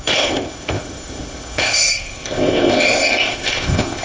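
BENTSAI HH6105B2 handheld inkjet printer being set on and rolled across a cardboard shipping box: a knock just after the start, then a rubbing scrape on the cardboard, with two short high steady tones from the printer about two and three seconds in.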